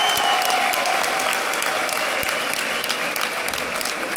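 Boxing crowd applauding: a steady wash of many hands clapping, with a few voices mixed in.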